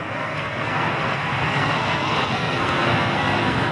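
Car driving, heard from inside the cabin: a steady hum of engine and road noise that fades in and grows louder over the first second or two, then holds steady.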